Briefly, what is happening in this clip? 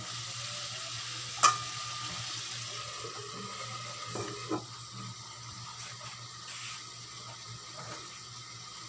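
Chicken wings sizzling as they brown in oil in a covered aluminium wok, a steady frying hiss.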